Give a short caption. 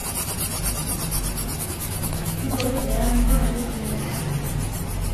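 Coloured pencil scratching on paper as it is rubbed back and forth to shade a drawing.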